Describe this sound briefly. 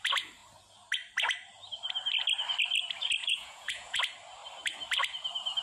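Quail calling: short chirps repeated over and over.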